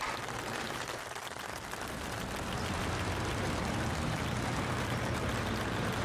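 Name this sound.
engine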